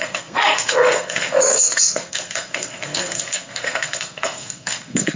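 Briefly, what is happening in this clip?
Young puppies playing: yips and growls.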